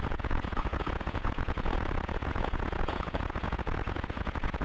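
Loud, steady electrical buzz from a faulty helmet-camera microphone: a low hum with rapid crackle all through it, covering the other sounds.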